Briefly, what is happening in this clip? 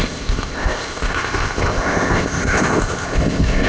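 Mountain bike ridden over a rough dirt singletrack: a continuous rumble of tyres and wind buffeting the microphone, with frequent sharp knocks and rattles from the bike jolting over bumps.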